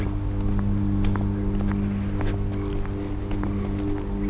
UAM Campus UAM Morasko - buzz around the campus
(binaural)
soundwalk around the campus of the UAM. the area is packed with various power generators and transformers. it's impossible to find a place around the campus where one doesn't hear the electric buzz of machinery and power circuits. a raft from one mass of drone into another. around 3:30 i'm walking by a bunch of trees. the rustle of leaves pierces through the electric rumble.
Poznań, Poland, 11 November 2014, 12:55